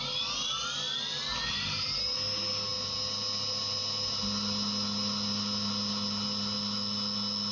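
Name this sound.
CNC mill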